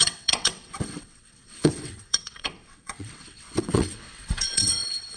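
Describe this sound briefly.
Hand tools on the shifter bushing bolts under the car: a string of sharp metal clicks and clinks.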